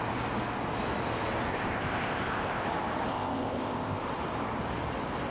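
Loaded ore train of box wagons, hauled by an Irish Rail 071 class diesel locomotive, rolling away: a steady rumble of wheels on the rails with the locomotive working at its head.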